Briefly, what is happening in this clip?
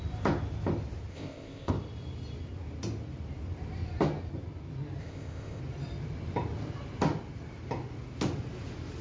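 Meat cleaver chopping a country chicken into pieces on a thick wooden log chopping block.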